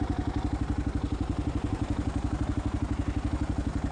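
Kawasaki KLR650's single-cylinder four-stroke engine idling steadily, an even beat of about a dozen firing pulses a second.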